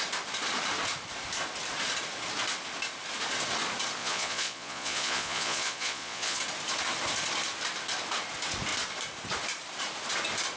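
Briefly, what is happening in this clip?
Hail falling: a dense, steady patter of countless small stones striking the ground.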